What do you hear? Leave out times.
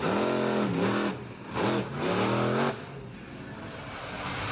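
Monster truck engine revving hard again and again, its pitch surging up and falling back with sharp drops in level between blasts.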